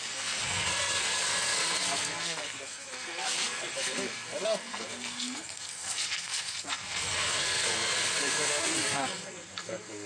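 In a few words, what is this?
crocodile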